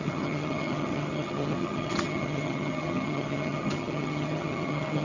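Gas stove burner running under an empty kadhai as it heats: a steady rushing roar, with a couple of faint clicks about two and three and a half seconds in.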